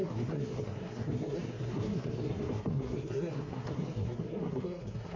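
Water rushing past the hull of a Musto Performance Skiff sailing downwind under spinnaker, mixed with wind on the microphone and a steady hum held throughout. Small knocks and slaps from the hull and rigging come through the rush.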